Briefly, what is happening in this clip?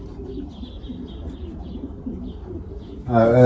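Racing pigeons cooing softly, beginning a moment in.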